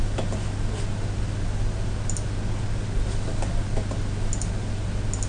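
Computer mouse button clicks, a handful of scattered single clicks over a steady low electrical hum.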